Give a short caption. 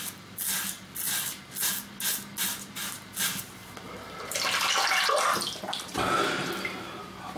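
Rockwell 6S double-edge safety razor on its mildest plate one.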